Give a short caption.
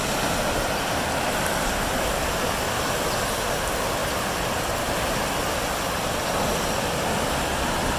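Flooded, muddy creek running high and fast over its banks, a steady rush of water.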